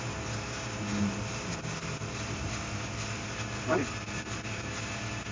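Carpet-cleaning upholstery extraction tool drawing across a mattress: a steady suction hiss over the low hum of the truck-mounted extraction unit. A short squeak about three and a half seconds in.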